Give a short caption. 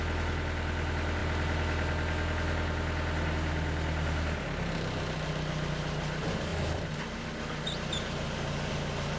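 Terex TX5519 telehandler's diesel engine running steadily while it works its boom.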